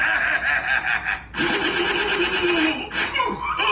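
A man laughing loudly in two long stretches, split by a brief break about a second in.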